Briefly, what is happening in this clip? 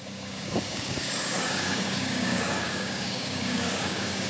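CrossCountry Voyager diesel multiple unit passing through at speed.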